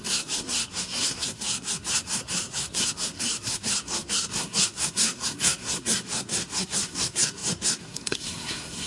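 Curved hand pruning saw cutting through a thick ileng-ileng stem, about 12 cm across, in fast, even back-and-forth strokes that bite on both the push and the pull. The strokes stop about seven and a half seconds in, leaving a few light clicks.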